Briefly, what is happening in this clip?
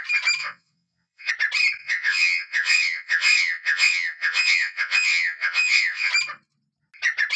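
Grey francolin calling.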